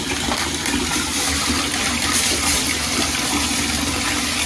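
Bathtub faucet running into a partly filled tub, the water splashing steadily, with a few light clicks over it.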